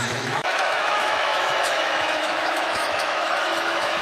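Game sound in a basketball arena: steady crowd noise with a basketball being dribbled on the hardwood court. There is a brief drop in level about half a second in.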